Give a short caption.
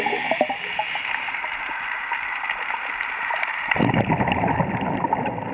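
Scuba diver breathing through a regulator underwater.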